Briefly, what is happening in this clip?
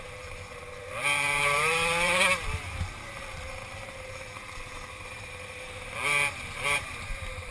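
Small petrol engine of an off-road ride revving up and down repeatedly. Its pitch rises and falls in short surges, with steadier running between them.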